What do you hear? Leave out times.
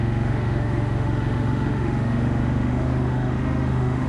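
Yamaha Kodiak 700 ATV's single-cylinder four-stroke engine running steadily under way on a trail.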